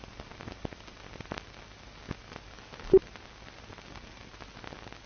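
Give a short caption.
Old optical film soundtrack with no program sound: faint hiss with scattered crackles and clicks.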